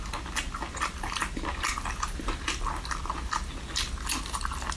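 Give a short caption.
A person chewing and biting cooked octopus close to the microphone, with short clicks at irregular intervals throughout.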